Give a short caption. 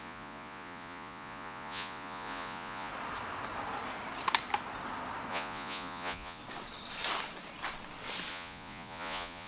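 Scattered light rustles and clicks of a harnessed cat moving about on a tent's groundsheet and fabric, over a faint steady outdoor background.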